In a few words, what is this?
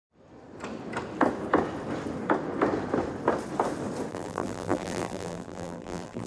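clatter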